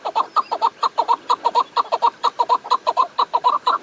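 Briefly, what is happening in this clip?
Chukar partridges calling.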